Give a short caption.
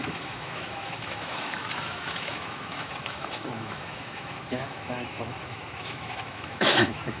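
Low outdoor background with faint scattered voices.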